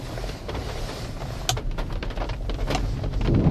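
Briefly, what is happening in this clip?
Lexus RX400h hybrid moving off on its electric motors with the petrol engine off, heard from inside the cabin: a low, uneven tyre and road rumble with scattered sharp clicks and ticks.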